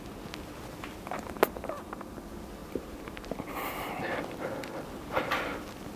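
A man breathing hard while doing pull-ups with knee raises on a bar: two forceful exhales, about three and a half and five seconds in. A sharp click about one and a half seconds in, with faint scattered clicks around it.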